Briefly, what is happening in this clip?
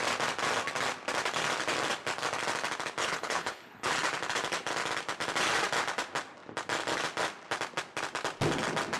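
New Year's Eve fireworks and firecrackers going off.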